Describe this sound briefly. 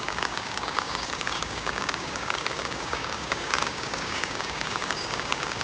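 Steady rain falling, a continuous hiss dotted with many small drop ticks, over a low rumble.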